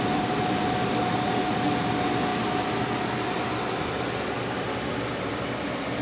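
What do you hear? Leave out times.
A Termodinamica 24-volt DC marine air conditioner running at full power, with the fan and compressor at maximum speed. The air handler blows a steady rush of air from the supply duct.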